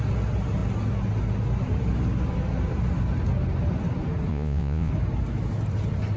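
Scania K230UB single-decker bus's five-cylinder diesel engine running steadily at low speed, heard from inside the cabin as the bus moves slowly, with the most energy in a low hum.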